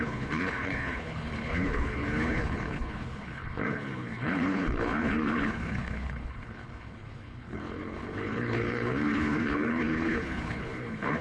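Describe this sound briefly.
Motocross bike engine at race pace, revving up and easing off again and again, with four louder surges. Sharp knocks and clatter from the bike running over the rough dirt track come in between.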